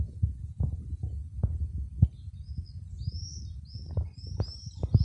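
Irregular low thumps and knocks from a handheld phone camera being carried and moved. From about halfway through, a small bird chirps in quick, repeated short notes.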